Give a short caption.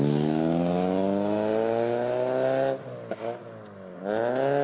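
Nissan Micra K10 with a GA16 engine and a straight-piped 4-2-1 exhaust with a Cherry Bomb muffler, accelerating hard past.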